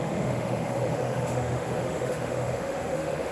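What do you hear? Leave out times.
Many honey bees buzzing steadily as they forage on Japanese knotweed blossoms.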